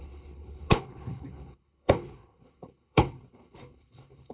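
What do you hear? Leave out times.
A cleaver chopping a raw chicken into pieces on a wooden chopping board.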